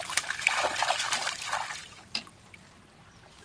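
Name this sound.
fish splash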